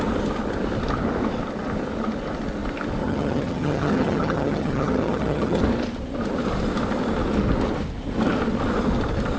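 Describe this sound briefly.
Mountain bike rolling fast down a loose gravel trail: steady tyre noise on stone and the bike rattling, with wind rumbling on the microphone.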